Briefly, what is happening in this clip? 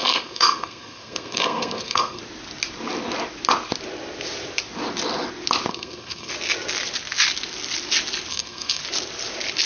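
Close-miked fingers brushing and tapping near the microphone, giving scattered sharp crackles and clicks.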